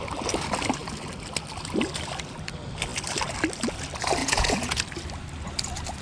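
A small hooked fish splashing at the water's surface as it is reeled in on a spinning reel and lifted onto the bank. Through it run scrapes and clicks of a fleece sleeve rubbing against the camera.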